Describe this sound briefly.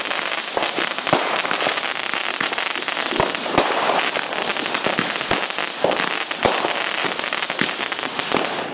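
Fireworks going off nonstop: a dense crackling with many sharp bangs scattered through it.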